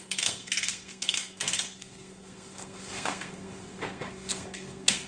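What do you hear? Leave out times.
Boat cover drawstring rope being pulled and worked through its plastic cam buckle, giving irregular sharp clicks and rattles, over a steady low hum.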